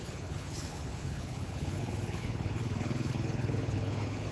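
A motor vehicle engine running close by, a steady low hum that grows louder about two seconds in.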